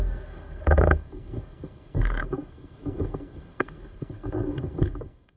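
Oars of an inflatable rowing boat creaking and knocking in their oarlocks, about one stroke a second, cutting off suddenly near the end.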